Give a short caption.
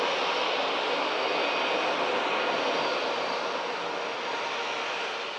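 Jet engines of an Airbus A320 airliner landing and rolling out on the runway.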